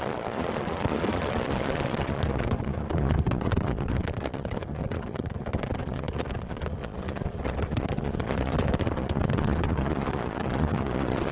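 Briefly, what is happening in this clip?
Twin Tohatsu 30 hp outboard motors running steadily at speed on an aluminium boat, with wind buffeting the microphone.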